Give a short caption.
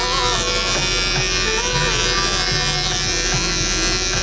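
Small cordless pet clipper buzzing steadily as it shaves a cat's fur.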